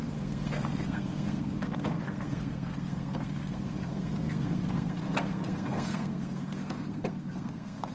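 Mercedes-Benz G 500's 4.0-litre twin-turbo V8 running steadily at low revs as the G-Class crawls over rocks, with scattered crunches and clicks of its tyres on stones and gravel. The sound falls off a little near the end as the vehicle moves away.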